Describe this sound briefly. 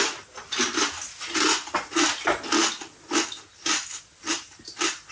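Close-up chewing of a mouthful of Aldi Snackrite barbecue beef potato hoop crisps.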